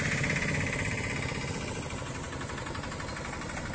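A faint motor running with a fast, even rattle, slowly fading away.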